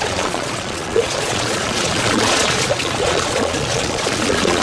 Soundscapes > Nature
Ambisonics Field Recording converted to B-Format. Information about Microphone and Recording Location in the title.